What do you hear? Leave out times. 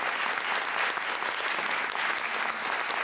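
Audience applauding steadily, with many hands clapping at once.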